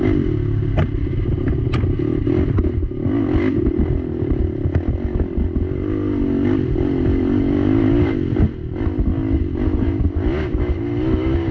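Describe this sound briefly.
Race ATV engine running hard, its pitch rising and falling constantly as the rider works the throttle along a rough dirt trail. Frequent knocks and rattles come from the quad going over roots and bumps.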